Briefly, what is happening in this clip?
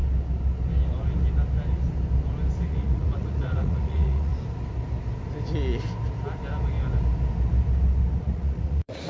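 Inside an MRT Putrajaya Line train carriage while the train runs between stations.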